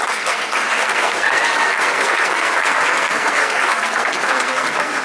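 Large audience applauding, the clapping starting at once and slowly dying down near the end.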